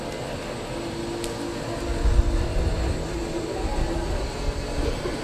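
Steady low rumble of background noise in a large indoor arena, with faint humming lines and a louder low swell about two seconds in.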